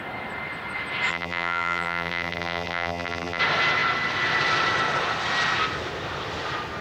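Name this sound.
jet airliner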